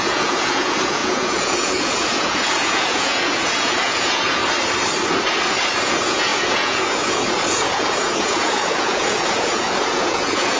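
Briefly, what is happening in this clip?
CNC metal-spinning machine forming a steel dished head: a continuous, even noise of metal working with faint steady whining tones and no breaks.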